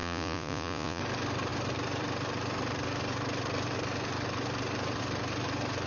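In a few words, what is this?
hum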